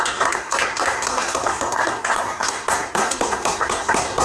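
Audience applauding, with a few sharp, close hand claps standing out late on; the applause dies away near the end.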